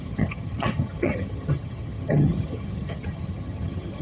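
Hungarian vizsla making a few short, quiet sounds while its foreleg is held and worked: two brief ones about a second in, then a longer, lower one just past halfway.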